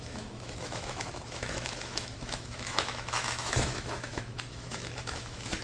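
Plastic wrap crinkling and rustling as it is peeled off a large takeout food platter and its plastic cover, with many short crackles and taps.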